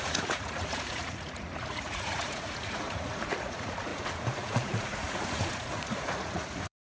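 Water splashing and churning as a swimmer sprints butterfly in a pool, a steady wash of water noise broken by the short splashes of the strokes. The sound cuts off abruptly near the end.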